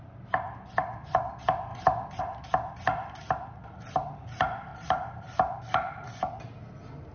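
Chef's knife slicing an onion on a wooden cutting board: a run of about fifteen crisp knife strokes, two or three a second, each ending in a knock of the blade on the board, stopping near the end.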